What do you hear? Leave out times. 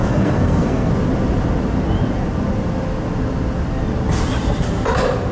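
Ice Breaker launched roller coaster train rolling slowly out of the station onto the launch track, with a steady rumble.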